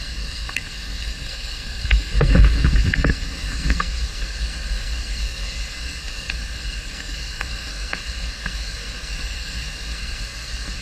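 Steady rush of a flash-flood waterfall, a muddy torrent plunging off a sandstone cliff into a pool, over a constant low rumble. A cluster of bumps and knocks comes about one and a half to three seconds in, and a few single sharp clicks stand out.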